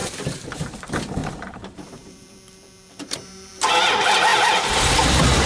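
Rustling steps in dry leaves, then the van's engine is cranked about three and a half seconds in on a dead battery boosted by a lithium jump pack. It catches within about a second on a cold 30-degree morning and settles into a steady cold idle.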